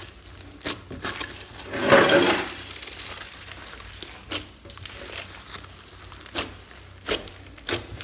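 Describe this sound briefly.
Slime mixed with foam beads being squished, folded and stretched by hand, giving irregular wet squelches, small pops and crackly crunches from the beads.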